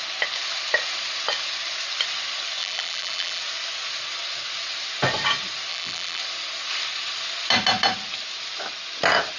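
Minced pork and chopped vegetables sizzling steadily in a hot wok while a slotted spatula scrapes and stirs, with light taps early on giving way to a few louder knocks of the spatula against the pan about halfway and near the end.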